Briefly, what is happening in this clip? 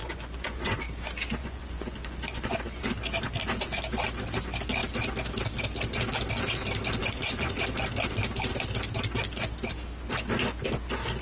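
Light, irregular clicks and taps of small RC parts being handled and fitted as the driveshafts go onto the transmission of the 1/10 crawler kit.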